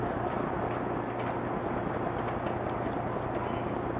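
Hand screwdriver driving a power supply mounting screw into the back of a steel PC case: a run of small, uneven high clicks over a steady hiss, with a sharper click just after the start and another near the end.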